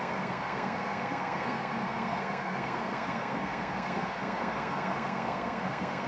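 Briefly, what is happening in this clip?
Electric train running steadily at speed on the rails, heard from on board: a constant rolling rumble and rush with a low steady hum underneath.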